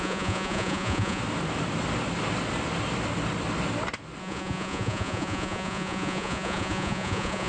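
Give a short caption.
Steady rumble and rush inside the cabin of a Boeing 777-200ER at a window seat over the wing, as the airliner moves slowly on the ground.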